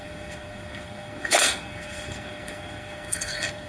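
One sharp click as the Olight Baton 4 torch is pulled free of its charging case, followed about two seconds later by a fainter click and a brief rustle.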